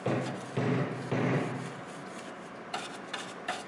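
Stiff parts-cleaner brush scrubbing metal chips off a metal-cutting bandsaw, three rough scraping strokes in quick succession, followed by a few light clicks.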